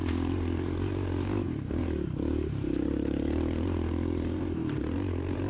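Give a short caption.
Kawasaki KLX pit bike's small single-cylinder four-stroke engine running as it is ridden along a rough dirt trail.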